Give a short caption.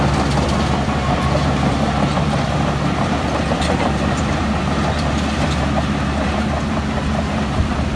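Bulldozer's diesel engine running, with the metallic clanking and squeaking of its steel crawler tracks.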